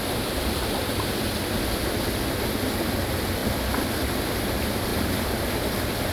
Balian River, Sec., Balian Rd.New Taipei City - Stream
Stream of sound, birds
Sony PCM D50
Xizhi District, New Taipei City, Taiwan